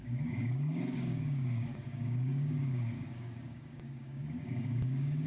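Dodge Challenger's 5.7 Hemi V8 revved three times from idle through a pair of Flowmaster Delta 40 mufflers with the rear resonators removed, each rev climbing and dropping back over about a second.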